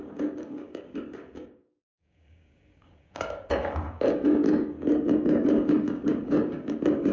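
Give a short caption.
Close-up crunching of dry chalk being bitten and chewed, a dense run of small crackles and snaps.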